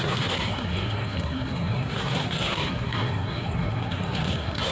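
Coconut milk and water boiling steadily in a cooking pot, with a few short louder bursts as soaked basmati rice is added and stirred in.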